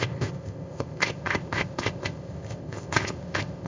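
A tarot deck being shuffled by hand: quick, irregular card clicks and slaps, a few a second, the loudest a little after three seconds in.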